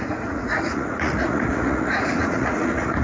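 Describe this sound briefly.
Chalk writing on a blackboard: faint, short scratching strokes and taps as a word is written out.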